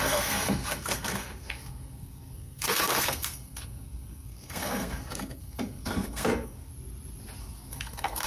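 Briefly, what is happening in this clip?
Soft humidifier freezer frost scraped loose from a freezer shelf with a metal spatula.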